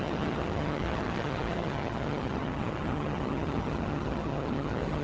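Ocean surf breaking and washing along the shore, with wind on the microphone: a steady, loud rushing noise.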